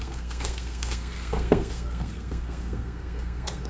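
Plastic shrink wrap crinkling and tearing as a sealed cardboard trading-card box is opened, with a few sharp taps, the loudest just under two seconds in, over a steady low hum.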